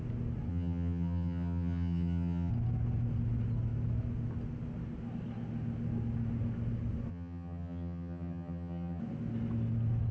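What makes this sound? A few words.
boat engine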